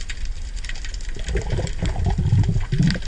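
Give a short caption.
Underwater ambience heard through a diving camera: a steady crackle of fine clicks over a hiss, with several louder, low rushes of moving water.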